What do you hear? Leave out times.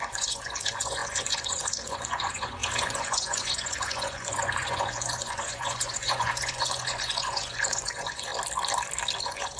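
Steady trickle and splash of water falling from small pipe spouts into the basins of a tiered tabletop cascade fountain fed by a small submersible pump.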